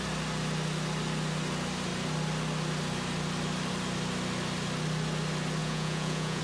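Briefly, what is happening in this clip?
Chain saw unit of a gas-powered yard saw, driven by a 20 hp Honda engine, running steadily while the chain bar cuts down through a stacked unit of lumber.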